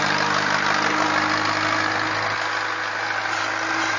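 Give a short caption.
Diesel farm tractors labouring under heavy sugarcane trolley loads, their engines running steadily with a slowly changing pitch.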